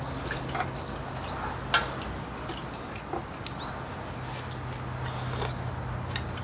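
Eating sounds at a table: scattered sharp clicks of chopsticks and dishes, the loudest about one and a half seconds in, with faint short bird chirps and a low steady hum.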